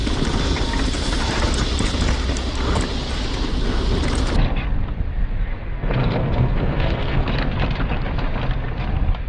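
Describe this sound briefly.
Ride noise from an electric mountain bike descending a dirt and rock trail fast: steady wind rush over the camera microphone mixed with the rumble and rattle of tyres and bike over rough ground.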